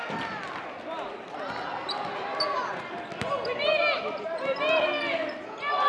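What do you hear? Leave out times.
Sounds of a basketball game in a gym: a ball bouncing on the hardwood court, sneakers squeaking, and voices of players and spectators calling out.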